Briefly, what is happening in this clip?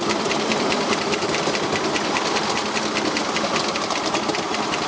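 Ride-on live steam model of ET&WNC locomotive #12 running under steam at speed: a rapid, even chuffing from its exhaust that carries on steadily throughout.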